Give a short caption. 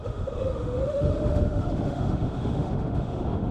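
Sur-Ron Light Bee X electric dirt bike's motor and chain drive whining under way.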